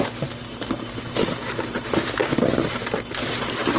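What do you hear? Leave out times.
Irregular rustling and scraping of a packed black nylon toiletry bag as it is squeezed and zipped shut over bulky contents.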